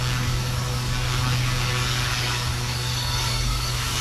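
FW200 RC helicopter in flight: a steady low rotor hum, with a faint high motor whine about three seconds in.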